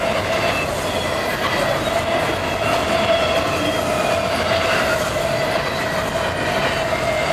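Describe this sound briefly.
Double-stack intermodal well cars rolling past at speed: a steady rumble with wheel clicks over the rail joints and a sustained wheel squeal.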